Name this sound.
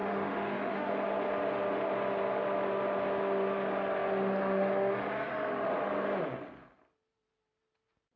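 stick blender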